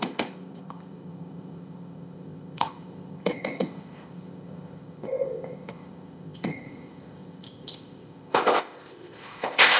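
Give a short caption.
Spoon clinking and knocking against a ceramic mug while an egg yolk is separated from the white, in scattered single knocks.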